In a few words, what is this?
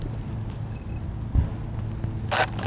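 camera shutter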